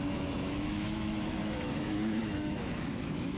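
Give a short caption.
Dirt bike engine heard from on board while racing off-road, its pitch rising and falling again and again as the rider works the throttle and shifts through the gears.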